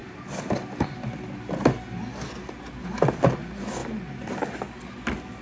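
Cardboard toy box being handled and opened on a wooden table: a few sharp knocks and scraping rustles, the loudest about two and three and a half seconds in.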